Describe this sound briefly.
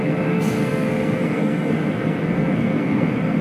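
Tunnel car wash machinery running, heard from inside the car: a steady mechanical rumble with faint steady tones and a couple of brief clicks.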